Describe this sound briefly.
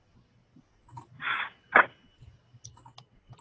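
Scattered computer mouse clicks and keyboard key presses, quiet and irregular.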